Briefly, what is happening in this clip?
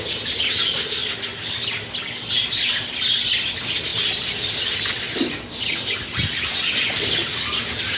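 A flock of budgerigars chattering and chirping continuously, with many quick small clicks of beaks pecking at seed in a feed bowl.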